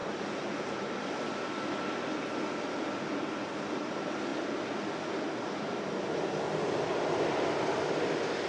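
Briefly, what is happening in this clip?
A Boeing 777-300ER's GE90 jet engines running at taxi power as the airliner rolls past.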